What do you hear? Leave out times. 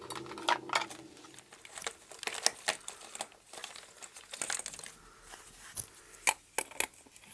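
Gloved hands handling a metal lamp shade and fitting a small plastic cap into its socket.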